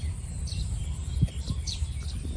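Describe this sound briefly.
A bird calling over and over with short, high chirps, over a low rumble.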